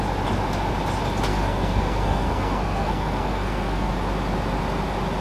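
Steady rumble and low hum of a passenger train carriage heard from inside, with a single light click about two seconds in.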